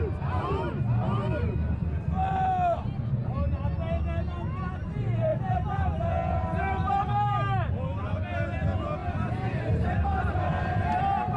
Occupy Brussels - Boulevard Simon Bolivar
Schaerbeek, Belgium, 15 October 2011